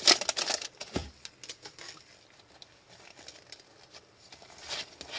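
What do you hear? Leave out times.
A hockey card pack's wrapper being torn open and crinkled by gloved hands.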